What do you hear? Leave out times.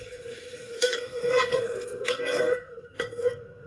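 Stir-fried chaya and fish being scraped out of a wok onto a ceramic plate with a spatula.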